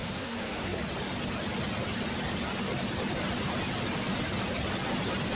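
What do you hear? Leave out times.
Steady background hiss with a faint low hum and a thin high whine, growing slowly louder with no distinct events. This is room tone and microphone noise.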